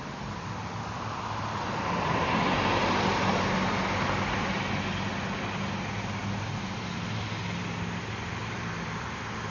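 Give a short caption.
Road traffic: a vehicle passes.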